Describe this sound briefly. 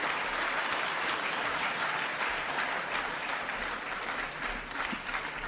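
Audience applauding steadily.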